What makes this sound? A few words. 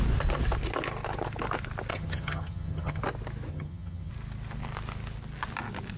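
motorcycle luggage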